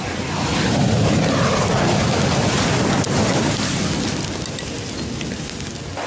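Thousands of sparklers burning at once: a loud rushing hiss of fire that swells about a second in, holds, then fades over the next few seconds, with a few sharp crackles.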